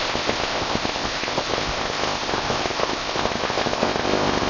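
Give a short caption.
Heavy rain falling steadily: a dense hiss made of many separate drop hits.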